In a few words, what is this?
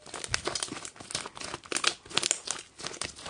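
slime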